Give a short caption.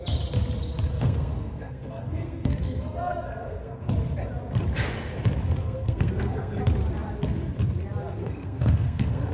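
Basketball bouncing on a hardwood gym floor, with players' voices calling out, echoing in a large gym.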